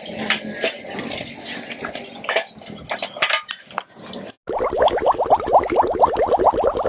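Pieces of split kindling clattering and knocking against the thin stainless-steel walls of a folding fire pit as they are loaded in. After a brief cut-out about four and a half seconds in, a fast, evenly repeating pulsing sound takes over.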